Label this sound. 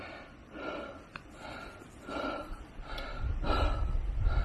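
breathing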